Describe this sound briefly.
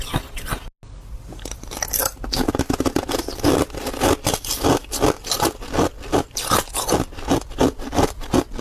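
Hard ice being bitten and chewed right at a clip-on microphone.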